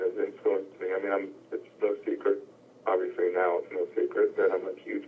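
A man talking over a phone line. The voice sounds thin and telephone-like, with no deep bass and no crisp highs.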